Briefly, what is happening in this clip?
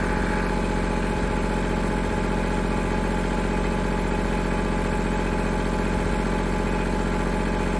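Kubota D1703 three-cylinder direct-injection diesel in an L2501 tractor running steadily, with its injection timing advanced.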